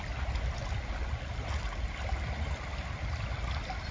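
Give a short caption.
Shallow river water running over stones in a steady, unbroken rush.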